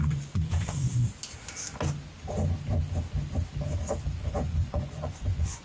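Pen writing on a paper worksheet: faint, irregular short strokes and small taps as numbers are written out.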